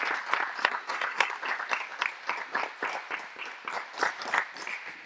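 Audience applauding with many hands clapping, thinning out and dying away near the end.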